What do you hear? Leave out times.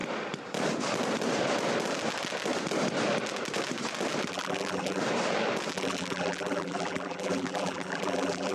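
A 100-shot, 20 mm Triplex TXB745 Hero firework cake firing shot after shot: a rapid, nearly unbroken stream of loud bangs with crackle.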